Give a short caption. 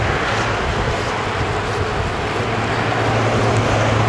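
Wind rushing over the bike-mounted camera's microphone, with car traffic, as a road bicycle rides in a group along a highway.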